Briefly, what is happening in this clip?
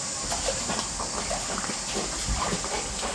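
A dog swimming in a pool, paddling and splashing the water.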